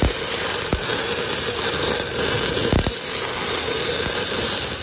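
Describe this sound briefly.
Stick (shielded metal arc) welding with a 1/8-inch E6010 rod on a pipe branch root pass.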